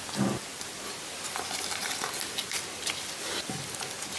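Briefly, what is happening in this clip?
Crisp lettuce leaves crinkling and rustling as they are handled and laid onto a sauced burger bun.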